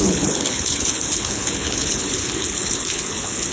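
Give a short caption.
Heavy rain pouring steadily onto pavement during a thunderstorm.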